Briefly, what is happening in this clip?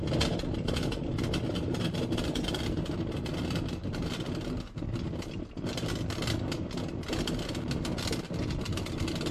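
Stainless stovetop coffee percolator perking on an electric range.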